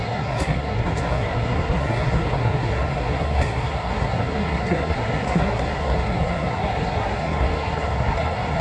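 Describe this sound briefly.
Passenger train running along the track.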